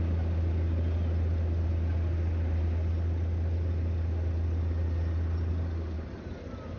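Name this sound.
dump truck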